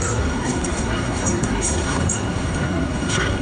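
Dog chewing and tugging at a rope toy on grass: faint scattered clicks and rustles, over a faint steady hum.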